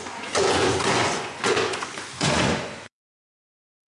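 A hard-shell suitcase bumping down wooden stairs one step at a time, with flip-flop steps: a series of heavy thuds roughly every half second, cut off abruptly about three seconds in.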